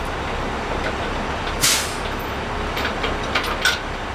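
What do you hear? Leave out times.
Heavy steel tie-down chains clinking and rattling as they are pulled and wrapped to secure a load on a flatbed trailer.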